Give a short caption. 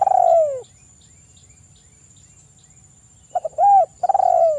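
Spotted dove cooing.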